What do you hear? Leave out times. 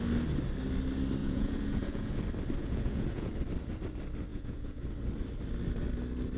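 BMW R1250 GS boxer-twin motorcycle engine heard from the bike while riding, its note climbing and dropping over and over as it accelerates and eases off through bends. Under it runs a steady rush of wind and road noise.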